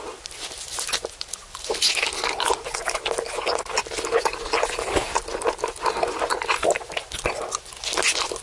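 Close-miked eating sounds of a whole roast chicken: crisp skin crackling as pieces are torn by hand and bitten, with crunching and chewing. The loudest crunches come about one and a half seconds in and again near the end.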